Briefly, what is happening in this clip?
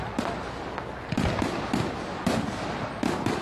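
Fireworks going off.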